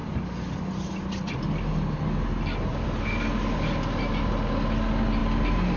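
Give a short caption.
Garbage truck's diesel engine running, heard from inside the cab as the truck creeps between parked cars.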